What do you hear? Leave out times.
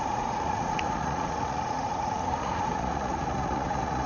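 Motorcycle engine running steadily while riding along a road, with a continuous engine hum over an even rush of wind and road noise.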